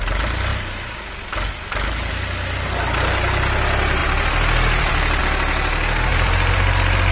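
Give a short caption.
Fiat 480 tractor's three-cylinder diesel engine pulling hard as it drags a levelling blade through loose sand.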